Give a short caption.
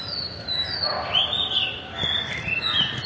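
Birds chirping.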